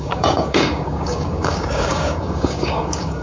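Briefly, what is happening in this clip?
Eating by hand from a steel plate: fingers mix and scrape rice and dal on the metal with small clinks, amid chewing. There are a few louder sharp clicks, over a steady low hum.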